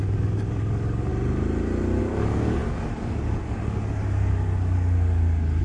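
BMW F800 GS parallel-twin engine pulling in second gear as the bike speeds up gently, its steady note rising a little in pitch partway through.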